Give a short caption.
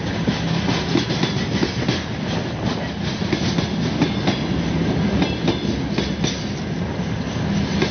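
Freight train of covered boxcars rolling past close by: a steady rumble of wheels on rail with many sharp clicks and knocks.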